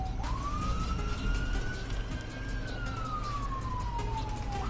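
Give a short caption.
Ambulance siren.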